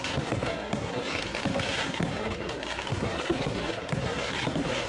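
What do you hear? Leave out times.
Fireworks display going off.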